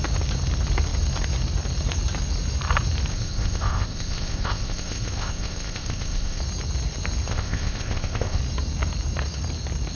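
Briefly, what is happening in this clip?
Night insect chorus, a steady high trill, over the crackle and pop of a wood fire burning under a large water pot.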